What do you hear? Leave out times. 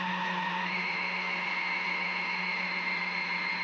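Toy washing machine's small electric motor spinning the drum.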